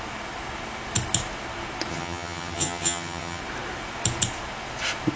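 Computer mouse clicking, faint against a quiet room: a click at the start, then three quick double clicks spaced about a second and a half apart.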